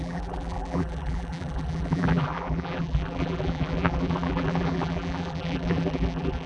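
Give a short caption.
Wind noise on a bike-mounted camera's microphone as a road bike rolls along, with tyre and road noise underneath.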